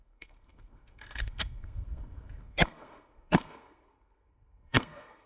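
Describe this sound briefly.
Semi-automatic pistol shots.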